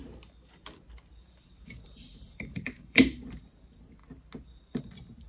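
Light clicks and taps of hard plastic figure parts being handled and pushed together as a hair-spike piece is worked into a slot on the figure's head. The clicks are scattered and irregular, with one sharper click a little past three seconds in.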